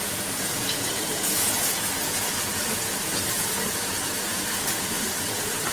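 Masoor dal pakoras frying in hot oil in a pan: a quiet, steady sizzle with a few small crackles and pops.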